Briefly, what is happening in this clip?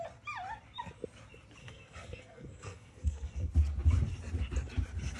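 American Bully dogs whining.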